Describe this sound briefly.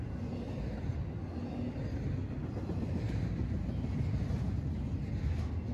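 Freight train cars rolling steadily past on steel wheels, with a continuous low rumble and repeated clicks of the wheels over the rail joints.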